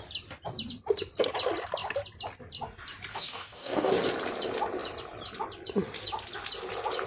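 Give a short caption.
Water scooped from a trough with a plastic mug and poured over a cow, splashing in bursts, with a few knocks of the mug. Small birds chirp rapidly and without a break throughout.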